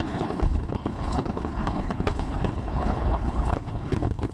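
Aerial firework shells bursting in rapid, irregular succession: many sharp bangs and cracks over a continuous low rumble.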